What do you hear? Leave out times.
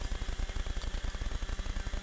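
A tricopter's electric motors and propellers whirring.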